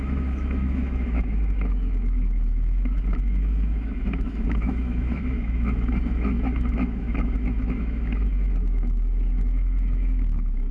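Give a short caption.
Polaris ATV engine running steadily as the quad is ridden over rough ground.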